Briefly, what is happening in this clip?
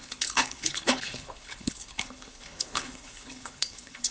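Close-miked wet eating sounds of raw oysters being chewed and slurped: a dense, irregular run of squishy clicks and smacks.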